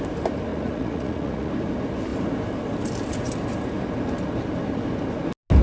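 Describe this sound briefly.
Camper van driving along a narrow rough lane: a steady low rumble of engine and tyres as heard from inside the cab.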